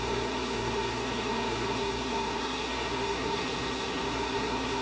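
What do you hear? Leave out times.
Steady electrical mains hum and buzz, unchanging throughout.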